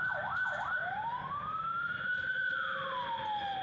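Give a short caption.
Ambulance siren heard from inside the cab. It starts on a rapid yelp.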